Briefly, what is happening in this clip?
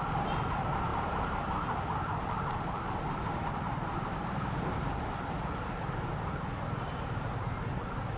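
Siren sounding with a fast warble over steady engine and road rumble from riding in traffic.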